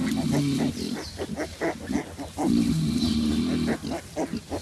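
Nursing sow grunting low and repeatedly in two long spells while her newborn piglets suckle, with short snuffles and clicks from the piglets and the straw between.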